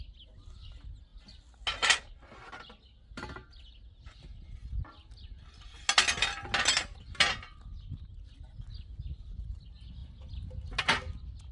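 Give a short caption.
A series of irregular sharp knocks and clinks of hard objects being struck or handled, about a dozen spread out over the stretch, over a steady low rumble.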